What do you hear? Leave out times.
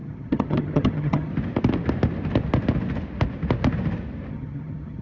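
Aerial fireworks finale.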